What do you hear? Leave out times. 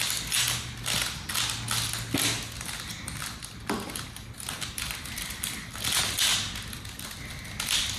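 Plastic Pyraminx (pyramid-shaped twisty puzzle) being turned by hand while it is solved: irregular clicks and clacks as its layers twist, with short pauses between moves.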